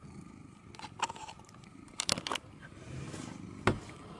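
Thai cat purring faintly and steadily, with a few sharp clicks and scrapes about a second in, in a cluster just after two seconds, and once near four seconds.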